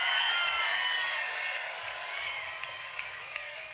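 Crowd cheering and applauding, with many voices whooping over the clapping; it is loudest at the start and dies down over the few seconds.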